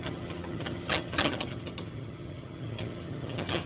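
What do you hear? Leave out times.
Case backhoe loader's diesel engine running steadily under working load, its note rising and falling a little as the hydraulics work. Several clusters of sharp cracks and scrapes as the bucket tears through brush and branches and scrapes the bank.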